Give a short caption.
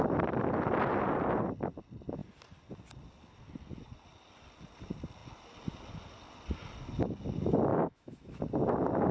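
Wind buffeting the camera's microphone in loud gusts.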